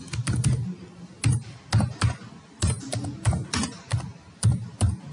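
Typing on a computer keyboard: a dozen or so sharp key clicks at an uneven pace, in short runs with brief pauses between.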